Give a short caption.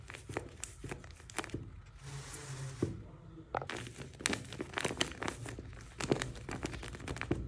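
Taped paper squishies crinkling and crackling as they are squeezed and handled, an irregular run of small crackles and clicks.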